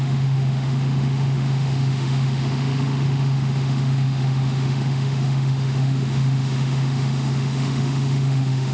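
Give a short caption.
Combine harvester cutting and threshing wheat: a steady deep engine drone with machinery noise above it, growing gradually louder as the machine comes closer.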